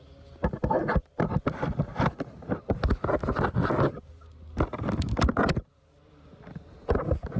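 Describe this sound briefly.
Phone microphone being handled, with fingers and shirt fabric rubbing and scraping right on it.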